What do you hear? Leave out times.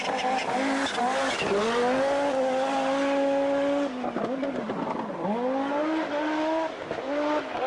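Audi Quattro Group B rally cars' turbocharged five-cylinder engines at full throttle, the pitch climbing and dropping over and over as the cars change gear.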